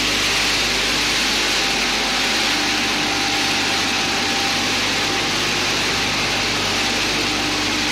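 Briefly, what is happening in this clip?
Machinery of a running wood pellet production line: loud, steady machine noise with several constant humming tones.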